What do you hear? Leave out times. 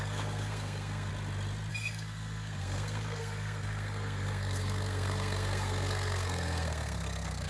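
Diesel engine of a Komatsu D20P crawler bulldozer running steadily at working speed.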